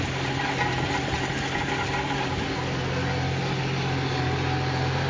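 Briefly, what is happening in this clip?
Kubota L4018SP tractor's diesel engine running steadily under load while pulling a rear disc plough through dry field soil.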